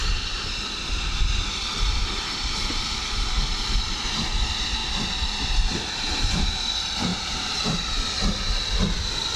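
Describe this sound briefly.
Steam locomotive working, with a loud steady hiss of steam.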